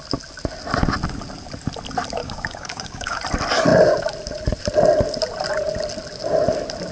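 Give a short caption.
Underwater sound picked up by a submerged camera: a steady hum and hiss with several loud, brief bubbling knocks.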